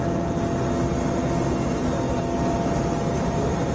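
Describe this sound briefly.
Helicopter engine and rotor noise heard from inside the cabin in flight: a steady, loud drone with a few steady humming tones running through it.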